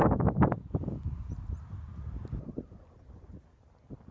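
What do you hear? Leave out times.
Wind buffeting the phone's microphone in irregular gusts.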